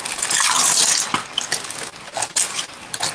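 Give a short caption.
Paper handling: a sheet of carbon paper and a printed pattern being shifted and lined up on a canvas, giving light rustling and scattered small clicks.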